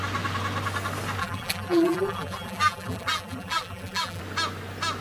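A bird gives a run of short, honking calls about twice a second, starting about two and a half seconds in. Before that there is a rapid background chatter, and a steady low hum lies underneath throughout.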